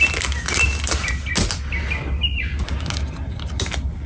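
Birds chirping in short calls in the background, while clear plastic sticker sleeves are handled close by with sharp crinkles and clicks, the loudest click about one and a half seconds in and another near the end.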